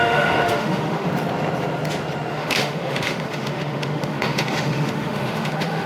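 A small cardboard box being opened and handled: light rustling with a few sharp clicks and taps of card. A steady drone in the background stops about half a second in.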